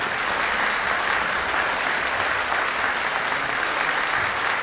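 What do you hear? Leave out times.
Audience applauding.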